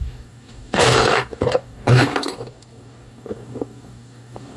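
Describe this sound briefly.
A blue plastic pencil case's lid is pressed shut on a maple leaf cookie, crushing it.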